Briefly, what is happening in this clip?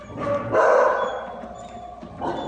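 Formosan mountain dog puppies yelping and crying, about a dozen pitched calls at irregular intervals.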